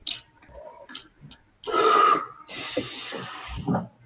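A wine taster drawing air in hard through the mouth after a sip, to feel the alcohol's burn in the throat: a louder breath about two seconds in, then a longer, fainter one.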